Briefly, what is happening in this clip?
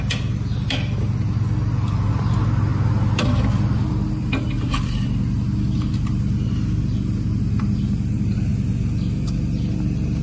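Scattered sharp metallic clicks and clinks of hand tools and brake parts being handled in a car's rear wheel well, about seven in all.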